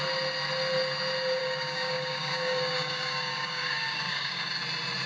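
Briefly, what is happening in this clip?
Klutch 3 x 4 inch benchtop metal-cutting band saw (1 1/3 HP, 120 V motor) cutting through steel tube: a steady motor hum with several whining tones over the rasp of the blade in the steel.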